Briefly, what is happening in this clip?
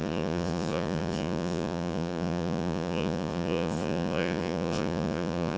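Steady road and engine noise of a vehicle driving at highway speed, heard from inside the cab, with faint voice-like sounds over it.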